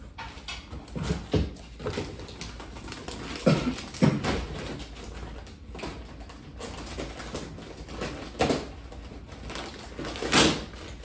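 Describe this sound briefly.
Scattered rustling and light knocks of paper and cardboard packaging as gifts are handled.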